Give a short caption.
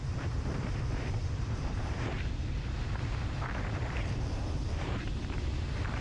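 Heavy wind buffeting on the microphone of a Husqvarna WRE125 motorcycle ridden at speed. The bike's two-stroke single-cylinder engine runs steadily underneath the wind.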